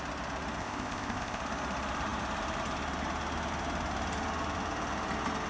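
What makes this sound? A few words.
diesel train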